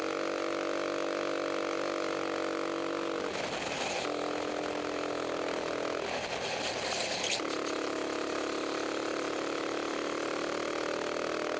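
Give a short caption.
Racing kart engine at race speed, close to the microphone: its pitch climbs slowly through each straight.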